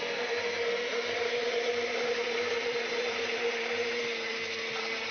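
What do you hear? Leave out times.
Countertop electric blender motor running steadily, churning a liquid mix, with an even hum throughout.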